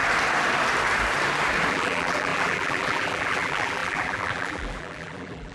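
Audience applauding at the end of a speech, dying away over the last two seconds.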